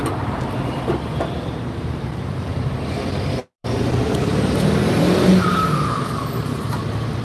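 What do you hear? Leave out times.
Road traffic: vehicles passing by over a steady engine hum and road noise.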